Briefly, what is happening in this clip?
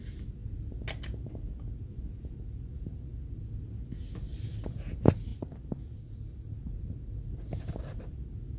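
Steady low hum of running computer equipment, with a few sharp clicks scattered through it.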